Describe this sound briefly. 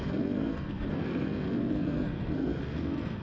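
Off-road dirt bike engines revving up and down again and again, the pitch rising and falling as the riders work the throttle through the trail and pass by.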